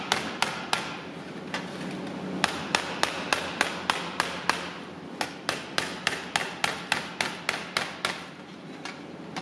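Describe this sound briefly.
A hammer striking the edge of a sheet-metal fender panel over a rounded steel anvil, rounding the edge over.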